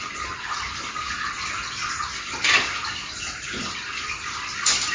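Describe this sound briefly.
Steady hiss with a handful of sharp light clicks and knocks scattered through it, from kittens batting and stepping among plastic toy bricks on a tiled floor.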